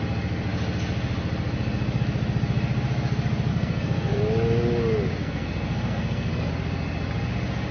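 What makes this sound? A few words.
motor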